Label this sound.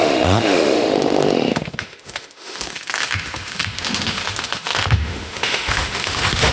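chainsaw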